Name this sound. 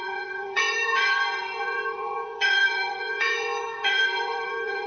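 church bell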